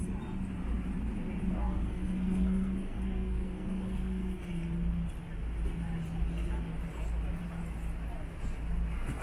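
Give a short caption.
A large container ship passing close by.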